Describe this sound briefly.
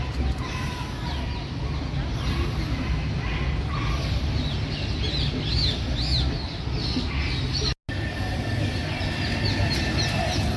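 Many birds chirping and calling at once: a dense chorus of short, high, falling chirps overlapping throughout, over a steady low rumble.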